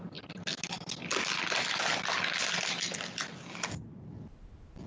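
A dense run of rapid clicks and crackles close to the microphone, loudest in the middle and stopping suddenly about three and a half seconds in, with one more short click near the end.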